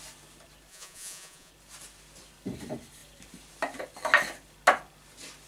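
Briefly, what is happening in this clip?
Irregular wooden knocks and thumps as heavy oak beams are handled and the two halves of a keyed scarf joint are set together, with a few sharp louder knocks among lighter taps and scrapes.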